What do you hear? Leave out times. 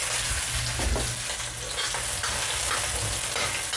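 A cleaver chopping chilies on a cutting board, about eight strikes.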